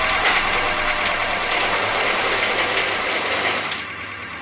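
Bicycle drivetrain of a 1979 Viscount Gran Prix running as the cranks turn: the chain running over the chainring and through the derailleur, a steady mechanical rattle that cuts off about four seconds in.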